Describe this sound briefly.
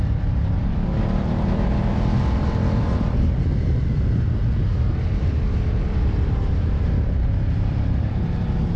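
Ducati Diavel's V-twin engine under way, its revs climbing several times as it accelerates out of bends, over a steady low rush of riding noise.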